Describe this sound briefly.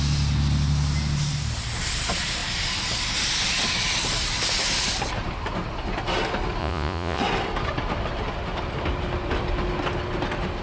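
1910 Vulcan 0-4-0 narrow-gauge steam locomotive and its train passing: a loud hiss of steam.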